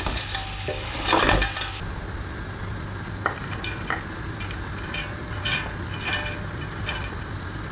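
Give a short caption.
Food sizzling and frying in a stainless steel stockpot while a wooden spoon stirs it, knocking and scraping against the pot in irregular clicks.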